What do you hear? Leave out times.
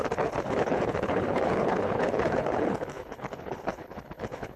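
Wind rushing past a phone held out of a moving car's open window, with tyre and road noise.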